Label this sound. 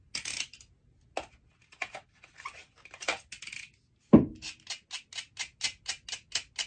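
pastel on paper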